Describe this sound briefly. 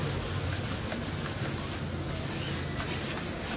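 Cotton ball rubbing machine oil over sheets of printed bond paper: a continuous rubbing with small scratchy clicks.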